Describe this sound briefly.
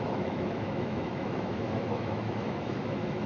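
Diesel-electric locomotive of the Argo Bromo Anggrek passenger train passing close by.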